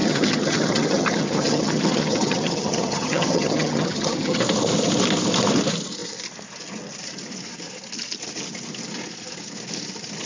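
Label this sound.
chicken plucker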